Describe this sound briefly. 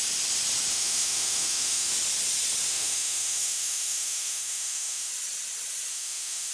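Thermal Dynamics Cutmaster 60i X air plasma cutter gouging steel with its SL60QD torch.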